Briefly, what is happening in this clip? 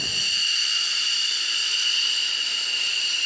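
F-16 fighter jet engines running at idle: a steady high-pitched turbine whine over a rushing hiss. The whine's pitch and the low rumble jump abruptly a few times.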